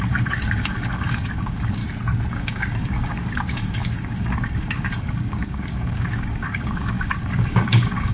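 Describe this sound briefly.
A stainless steel pot of soup boiling on the stove, bubbling steadily with small pops and crackles.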